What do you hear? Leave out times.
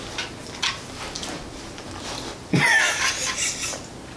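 Scattered rustling and scuffing as a squirming dog is held and handled.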